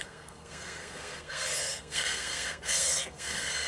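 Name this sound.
noodle slurping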